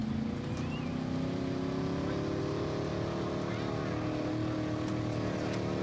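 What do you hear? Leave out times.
1978 Chevrolet pickup's engine pulling a weight-transfer sled under load.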